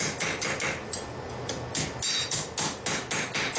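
Blacksmith's hammer striking a steel rod on the anvil, a quick run of blows about four or five a second, a short pause in the middle, then another run, to narrow and straighten a bent loop.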